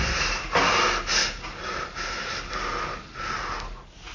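A person breathing audibly: a series of short, noisy breaths that die away near the end.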